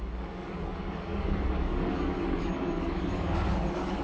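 A deep, steady rumble that swells over the first couple of seconds.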